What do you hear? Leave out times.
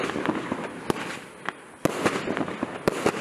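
Prestigious Pyrotechnics Frozen Spirit 49-shot firework barrage firing: shots go off one after another with many sharp cracks and pops.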